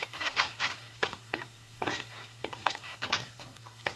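Radio-drama footsteps of two men walking in, a string of short, irregular steps a few a second, over a steady low hum.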